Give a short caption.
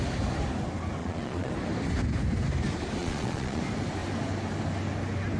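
Sea surf washing onto a pebble beach, with wind on the microphone.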